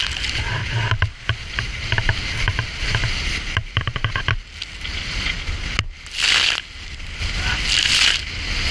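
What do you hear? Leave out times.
Robalo powerboat running through rough, choppy water: a steady low rumble under repeated splashes of spray and waves against the hull.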